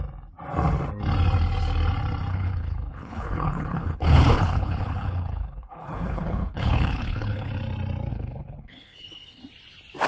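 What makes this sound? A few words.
tiger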